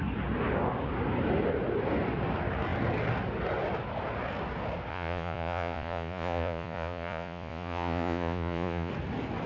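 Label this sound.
jet fighter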